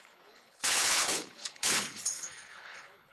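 A Browning .50-calibre heavy machine gun fires two short bursts about a second apart, each roughly half a second long. A rolling echo trails after each burst.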